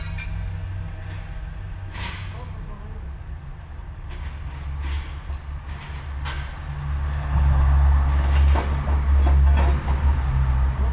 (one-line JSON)
{"title": "all the mornings of the ... - jul 27 2013 saturday 07:42", "date": "2013-07-27 07:42:00", "latitude": "46.56", "longitude": "15.65", "altitude": "285", "timezone": "Europe/Ljubljana"}